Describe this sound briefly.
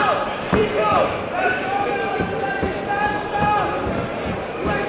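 Voices shouting and calling out in a large hall throughout, with repeated sharp thuds and slaps from the kickboxers' kicks, punches and footwork on the mats.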